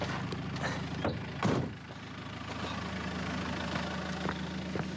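Car engine idling steadily, with one loud thump about one and a half seconds in and a few faint clicks near the end.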